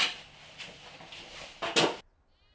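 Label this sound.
hand tools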